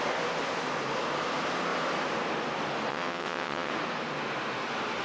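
Modified pulling tractor's engines running hard under load as it drags the weight sled down the track: a loud, steady roar.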